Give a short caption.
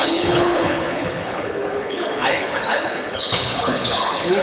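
Indoor volleyball play in a large echoing gym: the ball being struck, sneakers squeaking on the hardwood court, and players and spectators calling and shouting.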